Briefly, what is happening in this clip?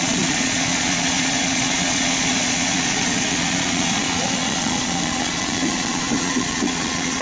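Standing steam locomotive simmering.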